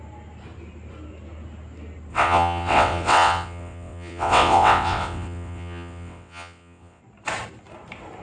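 AA batteries clicking and rattling into the plastic battery compartment of a toy RC car's handheld transmitter, in two bursts, then a few single sharp clicks as the battery cover goes back on.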